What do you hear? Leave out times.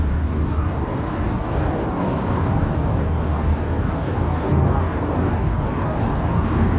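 City road traffic: a steady rumble of passing cars and engines.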